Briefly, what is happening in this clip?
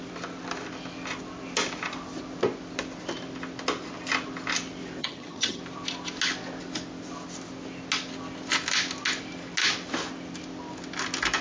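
Irregular small clicks and taps of a screwdriver and fingers working screws into a radio cabinet as the chassis is fitted.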